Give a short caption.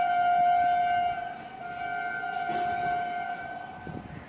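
Horn of an approaching WAG-9 electric locomotive.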